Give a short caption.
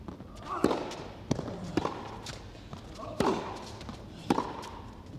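Tennis rallies on an indoor carpet court.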